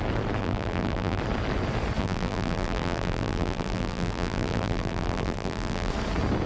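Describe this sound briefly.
Camera drone in flight: a steady whir of its motors and propellers, with wind rushing over the on-board microphone.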